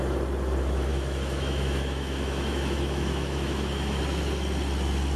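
Diesel engine of a Hino box truck running steadily as the truck drives along, a constant low drone with an even hiss over it from the tyres on the wet road.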